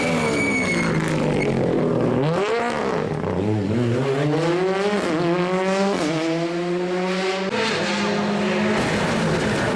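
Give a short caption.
Rally cars at speed on tarmac, one after another, engines revving hard. The pitch climbs and drops again and again through gearshifts, with some tyre squeal.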